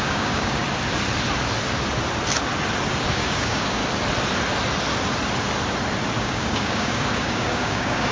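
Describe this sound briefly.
Steady outdoor ambience.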